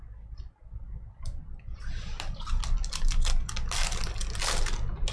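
Foil trading-card pack wrapper crinkling and tearing as it is ripped open by hand: a few faint clicks, then a dense run of crackles from about two seconds in.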